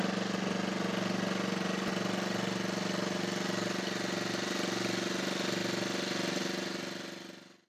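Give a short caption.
Outrigger fishing boat's engine running at a steady speed, its even firing pulse holding constant.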